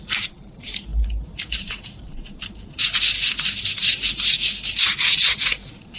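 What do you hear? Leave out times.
Close-up food-preparation handling sounds from gloved hands working dough, a plastic pastry mold and foil.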